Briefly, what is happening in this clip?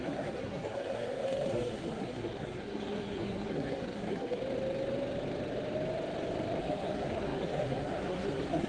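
Go-kart engine heard from onboard, running hard through laps: its pitch climbs as it accelerates down the straights and drops when the throttle is lifted for the corners, several times over.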